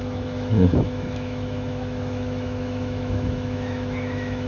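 Steady low mechanical hum that holds one pitch, with a short vocal sound about a second in.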